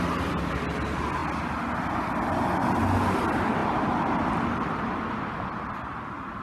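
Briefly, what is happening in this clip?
A car driving past on the road.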